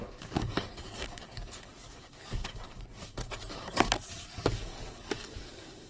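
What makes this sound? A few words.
cardboard box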